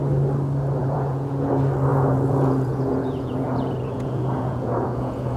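Small engine of a Central Machinery backhoe running steadily, an even unchanging hum, with a few faint bird chirps over it.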